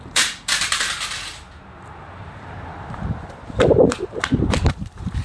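A toy sports car smashing onto asphalt: a sharp crack about half a second in, then a brief scraping rattle. A run of sharp clicks and knocks follows about four to five seconds in.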